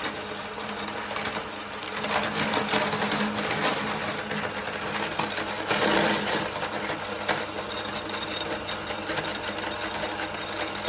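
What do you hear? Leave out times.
Hand-cranked aluminium meat grinder crushing small hard cookies into crumbs.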